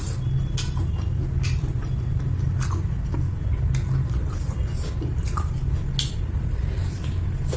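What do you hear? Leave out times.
Close-up chewing and biting of a fried chicken momo (dumpling), with frequent sharp mouth clicks and smacks. A steady low hum runs underneath.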